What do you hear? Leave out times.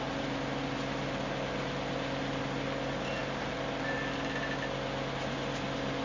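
Antique sawmill running with its 42-inch circular saw blade spinning: a loud, steady machine hum.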